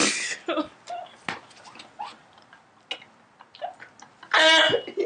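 A woman coughing and gagging on a mouthful of dry ground cinnamon. A harsh cough at the start, a few faint clicks and breaths, then a loud gagging cough with her voice in it near the end.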